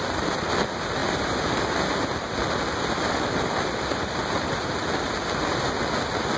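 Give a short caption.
Steady rushing noise, even from low to high pitch, with no breaks.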